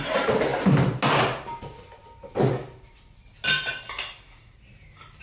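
Metal hand tools clattering and clanking as they are handled, in several separate bursts: the loudest about a second in, then a brief metallic ring, and smaller clanks later.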